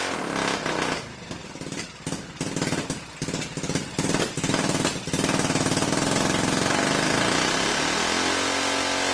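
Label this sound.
small engine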